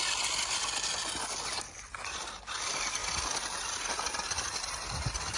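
Electric motors and gearboxes of a red toy RC rock crawler whirring as it climbs a dirt slope. The sound dips briefly a few times, and a few low thumps come near the end.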